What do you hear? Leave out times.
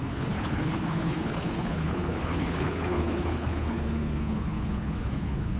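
Road traffic: vehicle engines running and passing over a steady low rumble, with engine pitch rising and falling a couple of times.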